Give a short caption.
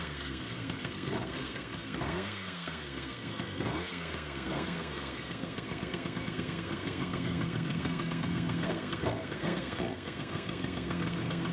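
A Vespa two-stroke engine with an SI carburettor running on its very first start, fired on fuel alone without starter spray.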